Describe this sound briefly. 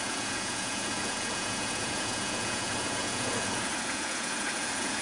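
Small benchtop milling machine running at a steady speed with a centre drill in its chuck, giving an even motor hum and hiss that does not change.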